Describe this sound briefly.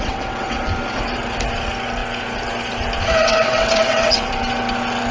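Small 8x12 bench metal lathe running at a steady speed, its motor and gears giving a steady whine as the brake rotor hub turns in the chuck.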